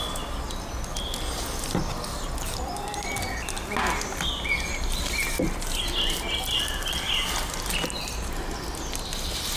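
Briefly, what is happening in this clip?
A kitchen knife cutting through a whole salmon on a wooden cutting board.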